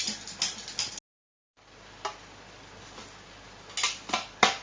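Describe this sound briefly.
Crow pecking and prying at a tin pencil case with its beak, the metal clicking and clattering in irregular sharp taps, some in quick runs, as it works the case open to get at the treats inside.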